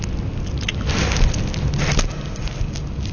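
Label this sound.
exhale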